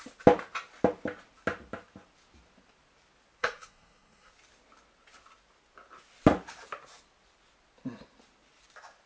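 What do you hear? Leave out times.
Plastic clicks and knocks from a baby-stroller wheel's hub parts being pressed and snapped into place by hand.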